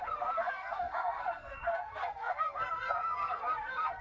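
A chorus of many sled dogs yelping and howling together, a dense continuous tangle of overlapping high, wavering calls.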